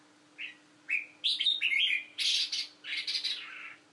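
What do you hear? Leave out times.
Caged red-whiskered bulbul singing: short, bright warbled phrases of a few notes each, repeated again and again with brief pauses between them.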